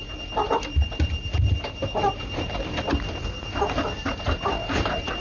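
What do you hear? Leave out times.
Chickens feeding from a hanging PVC-pipe feeder: irregular beak taps and knocks on the plastic pipe and feed, with short soft clucks now and then. A faint steady high-pitched whine runs underneath.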